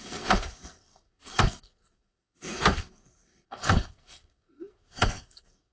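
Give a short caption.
A hatchet chopping a dead log for firewood.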